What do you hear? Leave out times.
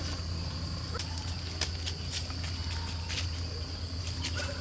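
Steady high-pitched insect drone.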